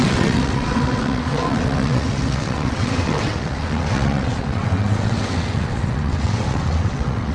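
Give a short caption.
Freight train rolling past: a steady rumble of railcar wheels on the rails.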